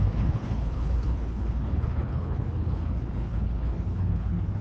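Street traffic noise: a steady low rumble of passing cars.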